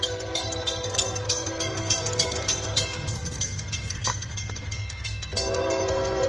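Approaching CSX freight locomotive's air horn sounding for the grade crossing: one long blast that stops a little after two and a half seconds in, then a second, louder blast from about five and a half seconds in. Underneath runs the train's low roar, and the crossing bell dings steadily.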